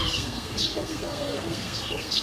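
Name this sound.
monkey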